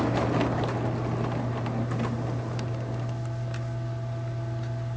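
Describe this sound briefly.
O gauge model train running along the track, its wheels and motor making a continuous rumble that grows louder as it passes close by.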